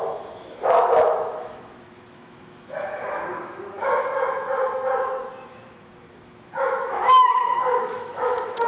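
Small dogs barking and yipping in bouts: two sharp barks at the start, then longer runs of barking from about three seconds in and again from about seven seconds on.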